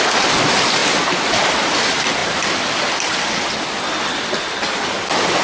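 Black Sea waves washing among the rocks and concrete blocks at the shore, a steady rush of water that swells about half a second in and again near the end, with a few faint clicks.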